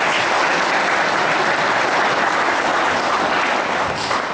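Congregation applauding, steady and dense, dying away near the end.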